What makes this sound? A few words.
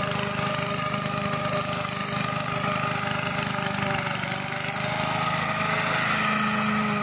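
lawn mower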